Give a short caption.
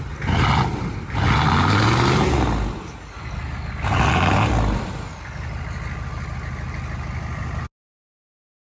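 Turbo-diesel engine of a Chevrolet pickup idling with its exhaust clamped into an inflatable pool float.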